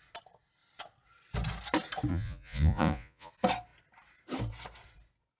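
A cardboard box being handled close to the microphone: irregular taps, scrapes and rubbing with low handling thumps, dying away near the end.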